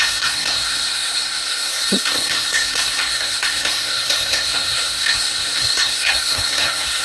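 Kesra flatbread being pricked and poked on a hot griddle pan with a small utensil: irregular sharp taps and ticks, a few per second, over a steady hiss.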